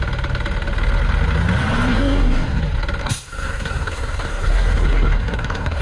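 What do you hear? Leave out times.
Hoa Mai light dump truck's diesel engine running steadily while its tipper bed unloads soil.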